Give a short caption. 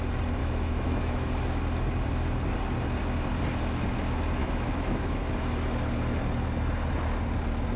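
BMW R1250GS boxer-twin engine running steadily under way, with wind rushing over the microphone.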